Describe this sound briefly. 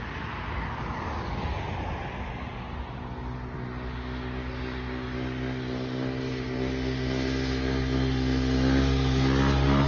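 A dirt bike engine heard from a distance, revving up and down through the gears.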